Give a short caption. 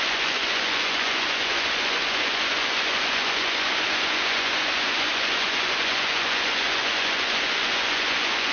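Steady, loud hiss of background noise, even and unchanging, with no rhythm, tones or knocks.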